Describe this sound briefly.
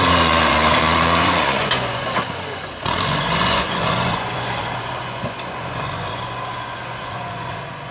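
Tractor diesel engine working hard as the tractor pushes brush and small trees with a front blade. Its pitch rises and falls again and again as the revs change under load, with a few sharp knocks along the way.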